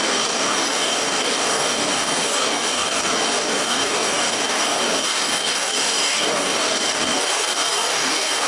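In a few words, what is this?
stream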